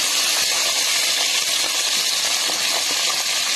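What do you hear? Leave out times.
Shallots and cubed onions sizzling in hot sesame oil with tempered spices in an aluminium pressure cooker: a steady hiss.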